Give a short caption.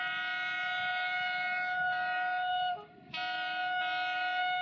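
Horn of the diesel locomotive 64-1357-4 sounding two long blasts.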